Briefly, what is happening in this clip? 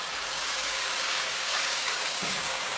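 Oil steadily sizzling in a wok as scallions, ginger and soybean paste are stir-fried with a spatula, the paste frying until fragrant.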